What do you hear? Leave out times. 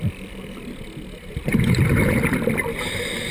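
Scuba breathing through a regulator underwater.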